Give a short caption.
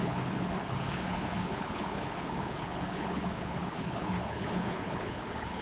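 Foundry sand-reclamation machinery, including a belt conveyor fed from a sand hopper, running with a steady mechanical drone and hum.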